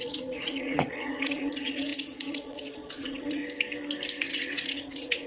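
Water running from a tap and splashing in a sink as someone washes, with a steady low hum beneath and a single click about a second in.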